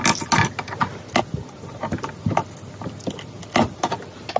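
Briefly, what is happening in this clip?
Hands handling and opening a soldering station's plastic housing: irregular clicks, knocks and scraping of plastic.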